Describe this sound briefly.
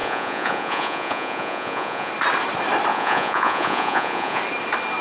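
Siemens S200 SF light rail vehicle rolling slowly past, its wheels giving several sharp clacks over the rail joints and switches.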